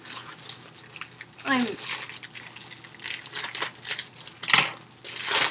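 Packaging rustling and crinkling in irregular bursts as a parcel is handled and opened, loudest near the end.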